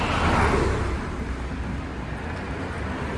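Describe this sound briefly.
Steady rumble of road traffic.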